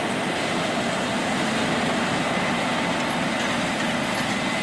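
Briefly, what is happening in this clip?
Case IH 9240 Axial-Flow combine harvesting corn with a 16-row corn head.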